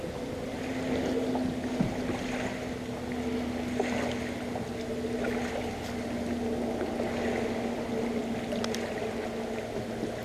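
Small ripples lapping against a moored fishing boat's hull, with a faint steady hum and two light knocks, about two seconds and four seconds in.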